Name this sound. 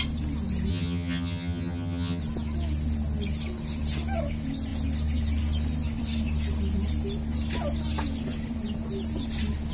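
turkey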